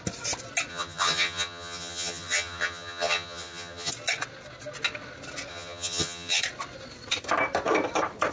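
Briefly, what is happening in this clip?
Small metal candle tins and glass candle jars being handled on a countertop, their lids pulled off and the containers set down: a run of light clicks, taps and clatters.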